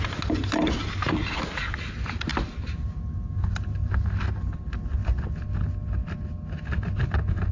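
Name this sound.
soldering iron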